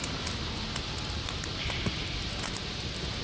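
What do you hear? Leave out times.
Wood fire crackling.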